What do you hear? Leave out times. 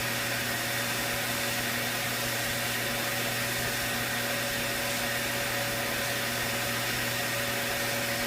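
Electric log set infrared heater's blower fan running: a faint, steady low hum over an even hiss.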